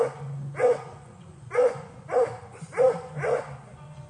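A coonhound barking repeatedly at a rabbit: six loud barks at a steady pace, about one every two-thirds of a second, stopping shortly before the end.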